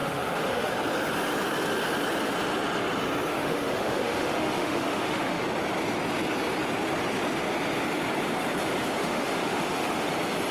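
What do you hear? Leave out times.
Diesel-hauled freight train of open wagons and flatcars rolling past close by on the rails.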